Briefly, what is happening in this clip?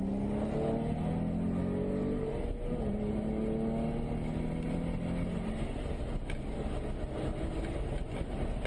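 Porsche engine heard from inside the car, running steadily at moderate speed.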